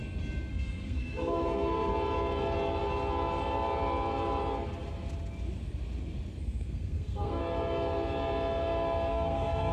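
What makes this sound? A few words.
train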